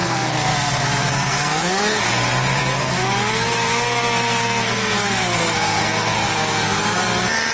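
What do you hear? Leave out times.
Petrol chainsaw carving into timber, its engine revving up and dropping back again and again as the chain bites into the wood.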